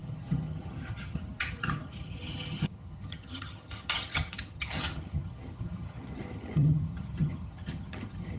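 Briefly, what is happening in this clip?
Metal type plate rubbed back and forth on abrasive paper over a flat steel block.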